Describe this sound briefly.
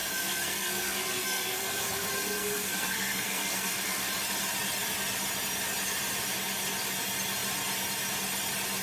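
Stretch-film pre-stretch rewinding machine running at speed, its rollers turning and film winding onto a roll: a steady mechanical noise with a constant hum.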